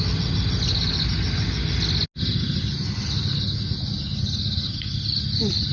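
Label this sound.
insects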